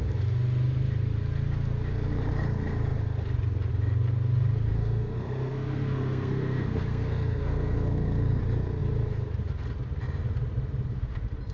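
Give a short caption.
Polaris RZR side-by-side's engine running at trail speed, rising and easing with the throttle, with a few knocks and rattles from the vehicle over rough dirt.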